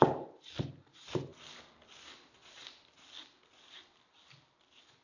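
Large kitchen knife shredding a head of white cabbage, slicing thin strips off the head in crisp, crunching strokes about two a second. The first few strokes are the loudest; the rest are lighter.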